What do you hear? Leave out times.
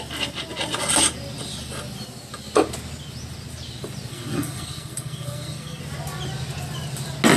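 Metal parts of an electric rickshaw's BLDC hub motor being handled and fitted together: rubbing and scraping of the housing and side cover.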